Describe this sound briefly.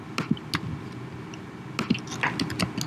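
Computer keyboard being typed on in short, irregular bursts of faint key clicks with pauses between.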